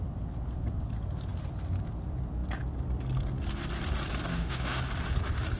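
Sheets of newspaper being handled and crumpled by hand into a wad. The crinkling grows loudest in the last couple of seconds, over a steady low rumble.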